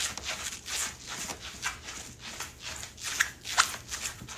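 Plush slippers scuffing and patting on a wooden floor as someone dances in them, an irregular run of soft shuffling steps.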